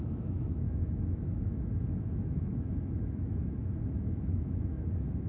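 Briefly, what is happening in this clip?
Steady cabin noise of a Boeing 737-500 airliner in flight: an even, deep rumble of engines and airflow, with faint steady tones above it, as the aircraft descends toward landing.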